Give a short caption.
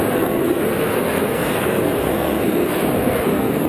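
Wind rushing over a wingsuit jumper's camera microphone in a freefall dive.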